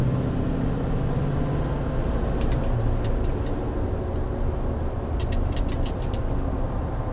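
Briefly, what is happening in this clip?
Toyota Tundra 5.7 L V8 with a Rough Country cold air intake, heard from inside the cab while driving at light throttle, its engine note rising and falling with the throttle. A faint intake whistle at low throttle rides over the engine sound.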